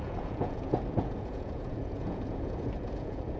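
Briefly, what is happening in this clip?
Cog railway train running: a steady low rumble with irregular sharp clicks and knocks from the wheels and track.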